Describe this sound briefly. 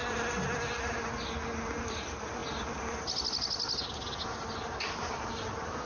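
Bees buzzing faintly in flight, a steady hum that wavers slightly in pitch. A few short high trills and a string of light ticks are heard over it.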